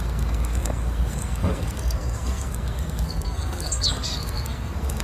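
Footsteps on a gritty park path, with birds chirping, one giving a quick downward-sweeping whistle about four seconds in, over a steady low rumble.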